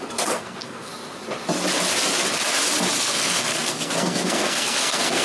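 Plastic sheeting and cardboard packaging rustling and crinkling as hands move things about in a cardboard box, with a short sharp click about half a second in.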